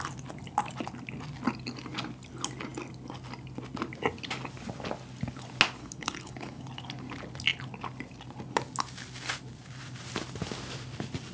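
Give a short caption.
Close-up chewing of cotton candy, with a dense run of small crisp crackles as pressed cotton candy is pulled apart and squeezed by hand.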